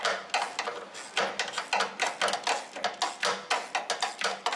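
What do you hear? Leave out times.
Socket ratchet on a long extension clicking in rapid runs as a starter mounting bolt is backed out.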